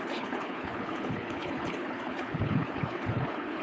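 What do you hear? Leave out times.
Eating by hand from a steel plate of rice and egg curry: scattered short chewing and wet mixing sounds over a steady rushing background noise.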